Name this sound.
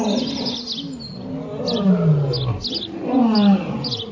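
animal calls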